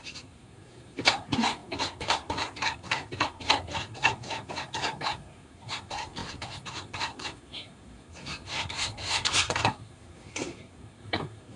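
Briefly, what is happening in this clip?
Small paintbrush brushed quickly back and forth over a paper picture on the side of a can.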